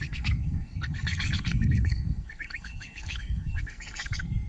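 Month-old goslings peeping: short calls repeated rapidly and continuously. A low rumble peaks around two seconds in.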